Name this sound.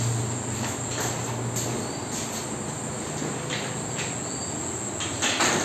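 room ambience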